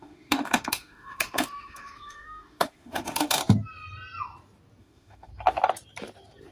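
Plastic engine-oil jug and bottle funnel being handled at the end of an oil fill: a series of light plastic clicks and knocks in several clusters, with a few short squeaks, one of them falling, about three and a half seconds in.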